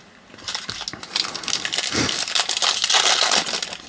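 A foil trading-card pack being crinkled and torn open by hand. The crackling starts about half a second in and is loudest near the end.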